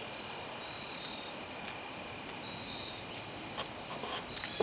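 Insects trilling steadily in chorus: a high continuous trill with a fainter, lower one beneath it. The sound cuts off abruptly near the end.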